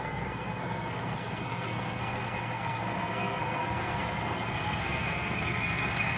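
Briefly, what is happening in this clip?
FV101 Scorpion armoured vehicle's engine starting.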